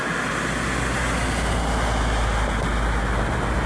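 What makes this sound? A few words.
vehicle engine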